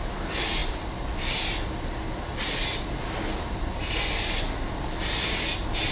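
Electrostatic powder-coating spray gun spraying in short hissing bursts, about one a second, over a steady low hum.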